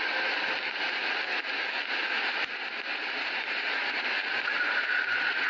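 Steady hiss of an old, band-limited recording of the azan between the muezzin's phrases, with a single click near the middle. A held note of the muezzin's voice fades about half a second in, and his voice starts the next phrase near the end.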